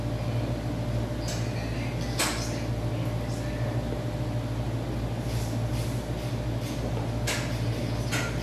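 A few short clicks and clanks from a Marcy home gym's Smith-machine station during a set on the bench, spaced a second or more apart, over a steady low hum.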